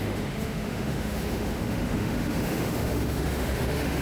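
Steady rumble of road traffic with a low hum, growing a little louder about three seconds in.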